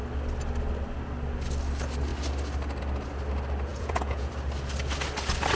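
Steady low hum of the wood kiln's dehumidifier and fan running, with a few faint knocks as the insulated kiln door is handled and pulled open.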